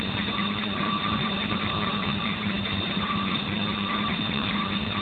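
Steady low hum with a fainter high whine over a background hiss, and a faint mid-pitched tone that comes and goes every second or so; nothing changes.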